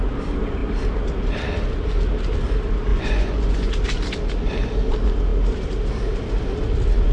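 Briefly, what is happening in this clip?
Riding noise from a bicycle on an asphalt bike path: steady wind rumble on the mounted camera's microphone and tyre and frame noise.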